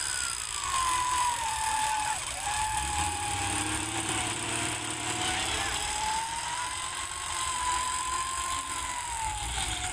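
Off-road 4x4 working with a single whining tone that drops in pitch over the first two seconds, then wanders slowly up and down. A low engine rumble runs underneath and swells for a couple of seconds around the middle.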